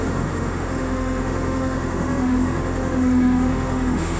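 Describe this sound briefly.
JCB 3DX backhoe loader's diesel engine running steadily, heard from the operator's cab as the backhoe levers are worked.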